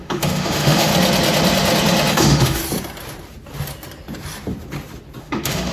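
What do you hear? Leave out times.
Juki industrial single-needle sewing machine stitching a seam in runs.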